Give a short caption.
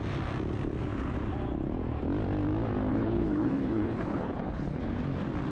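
Onboard sound of a Honda CRF450R's four-stroke single-cylinder engine at race pace on a motocross track. The revs climb and drop again and again as the rider accelerates, shifts and brakes through the turns and jumps.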